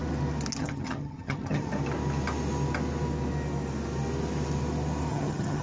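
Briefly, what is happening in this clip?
Case 81P hydraulic excavator working under load, its engine running with a steady high whine, while its riddle bucket rips out a tree stump, roots and wood cracking and snapping several times.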